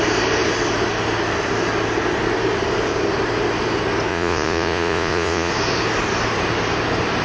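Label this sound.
jet engine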